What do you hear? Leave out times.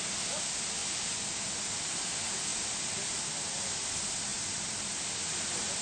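Steam locomotive venting steam with a loud, steady hiss.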